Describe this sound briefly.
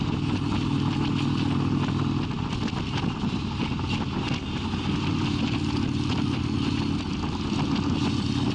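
Kawasaki Vulcan 1600's V-twin engine running steadily while the motorcycle cruises, over a constant rush of wind and road noise.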